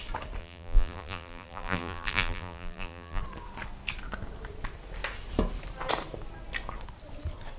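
Close-up chewing and wet mouth smacking of someone eating rice mixed with curry by hand, with irregular sharp clicks and smacks, and fingers squishing and mixing the food on a steel plate between mouthfuls.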